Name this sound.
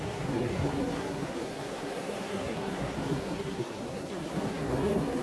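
waves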